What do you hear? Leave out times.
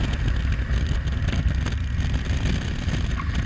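Heavy wind and road noise on an exterior car-mounted microphone at highway speed.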